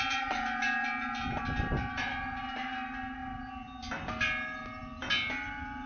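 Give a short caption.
A row of hanging metal Thai temple bells struck one after another with a wooden striker, each strike ringing on over the last.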